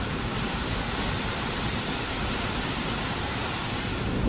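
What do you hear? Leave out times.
Cabin noise inside a McDonnell Douglas MD-80 on approach: a steady rush of airflow and jet-engine noise from its tail-mounted engines.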